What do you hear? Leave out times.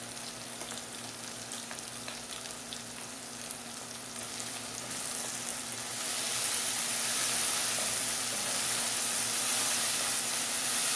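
Onions and tomatoes sizzling in hot oil in a non-stick kadhai while being stirred with a wooden spatula.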